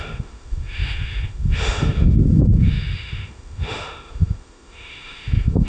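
Wind buffeting the microphone in gusts, strongest about two seconds in and again near the end, with short rasping hisses repeating roughly once a second.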